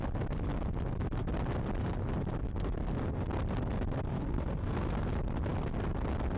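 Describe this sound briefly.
Steady, loud wind rush over a helmet-mounted camera's microphone on a motorcycle at highway speed, with the motorcycle's engine running underneath.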